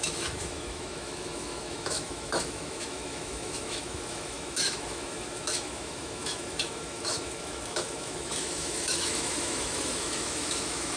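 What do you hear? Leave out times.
Noodles stir-frying in a wok: a steady sizzle.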